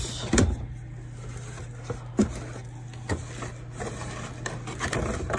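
Cardboard toy-truck boxes being handled and shifted inside a cardboard carton: a few light knocks and scrapes, growing into busier rustling and clicking near the end, over a steady low hum.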